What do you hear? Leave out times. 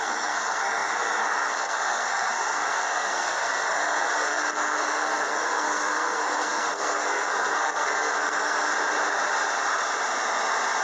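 Kubota ER108 Dynamax crawler combine harvester with its Kubota V3800 four-cylinder diesel running under load while cutting and threshing rice.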